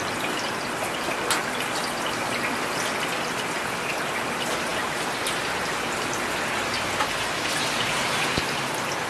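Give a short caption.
Heavy rain falling steadily.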